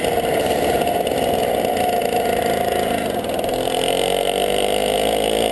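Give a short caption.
A 1971 Tunturi Maxi moped's small two-stroke engine running under way.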